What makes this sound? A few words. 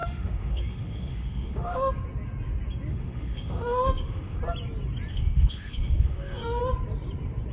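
goose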